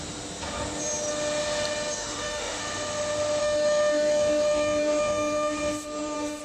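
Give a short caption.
Stylecnc S4 nesting CNC router's spindle running with a steady high-pitched whine while milling a wood panel. The whine swells and fades in places as the cutter moves.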